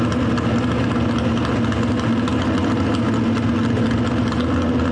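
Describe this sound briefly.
Two gasser drag cars' engines idling loudly at the starting line.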